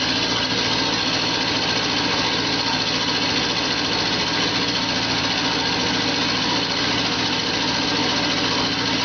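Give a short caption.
Benchtop milling machine's spindle running, with an end mill cutting a cast iron block under water coolant: a steady machine whine together with the cutting noise.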